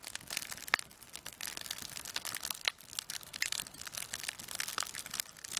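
Freshly lit campfire of newspaper, birch bark and split kindling crackling with irregular snaps, one sharp pop about a second in.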